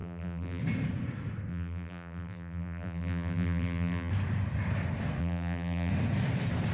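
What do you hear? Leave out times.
Double-stack intermodal freight train rolling past close by.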